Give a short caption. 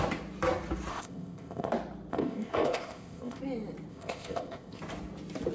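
Kitchen handling noise: a plastic bowl and containers knocked and set down on the counter, several sharp knocks.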